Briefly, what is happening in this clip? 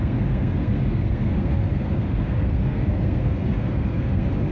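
Steady cabin noise inside an Airbus A320 airliner in flight: a deep, even rush of engines and airflow that does not change.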